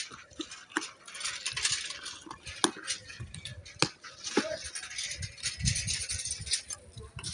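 Cardboard shipping box being opened by hand: the flaps scrape and rustle in uneven bursts, with a few sharp clicks.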